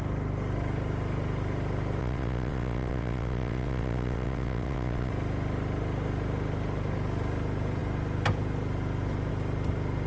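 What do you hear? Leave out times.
Boat motor idling steadily, an even low engine drone.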